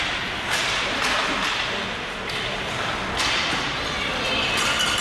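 Ice hockey rink game sounds: about five sharp clacks, typical of sticks and puck, over the rink's steady noisy background. A pitched sound with several tones starts near the end.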